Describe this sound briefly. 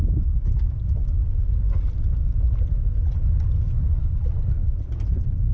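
Loud, buffeting rumble of wind on the microphone over open water, with a few faint clicks.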